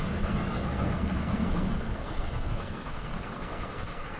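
Outboard motor on an inflatable dinghy running as the dinghy moves across the water.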